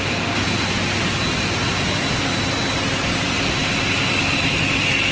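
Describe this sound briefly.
Steady hum and hiss of running industrial machinery.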